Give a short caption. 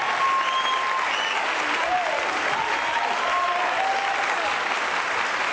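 Studio audience applauding steadily and at length.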